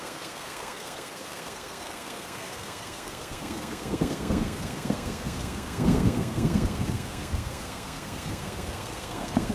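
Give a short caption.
Steady, heavy rain hissing, with rolling thunder.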